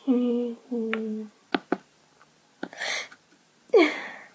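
A girl's voice making non-word sounds: two short hummed syllables, then a breathy, falling exclamation about four seconds in. A few light clicks come in between.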